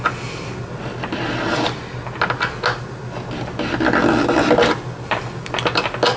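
Triangular diamond needle file rasping in short, irregular strokes across an acrylic pipe stem, deepening a scribed line that will serve as the reference for the stem's button.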